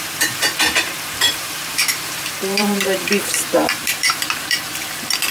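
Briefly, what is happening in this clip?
Onion and bacon gravy sizzling in a hot frying pan just after beef stock is poured in.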